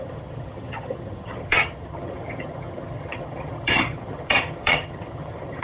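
Metal cutlery clinking against a plate while scooping rice: four sharp clinks with a short ring, one a little after one and a half seconds in and three close together between about four and five seconds in.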